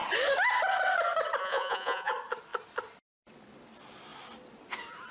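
A person laughing in a quick run of high-pitched "ha"s, with scattered light clicks, for about three seconds; it then cuts off abruptly and only faint room noise is left.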